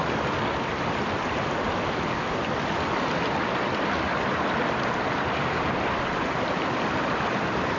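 Small rapids of a rocky mountain stream rushing and splashing over boulders, a steady unbroken noise heard close at the water's surface.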